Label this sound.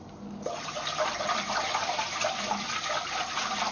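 water tap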